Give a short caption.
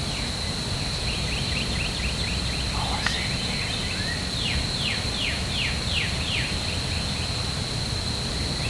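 Birds singing.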